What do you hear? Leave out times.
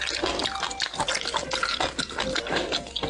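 Wet, squishy eating sounds of spicy bullfrog chewed and handled close to the microphone.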